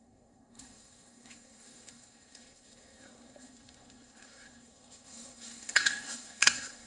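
Khoya dropped into hot ghee in a steel kadhai, sizzling faintly, while a steel spoon scrapes it off and knocks against the pan, with two sharp knocks about six and seven seconds in.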